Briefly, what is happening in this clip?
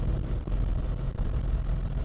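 Harley-Davidson Road King's air-cooled V-twin engine running steadily at cruising speed, with wind and road rush over the on-board microphone.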